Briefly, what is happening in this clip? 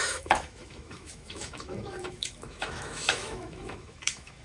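Close-miked eating sounds: a person slurping and chewing instant noodles.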